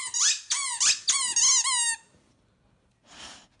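A rubber squeaky dog toy squeaked in a quick run of short, rising squeaks, about three to four a second, as a dog chews it. The squeaks stop about two seconds in, and a short soft rustle follows.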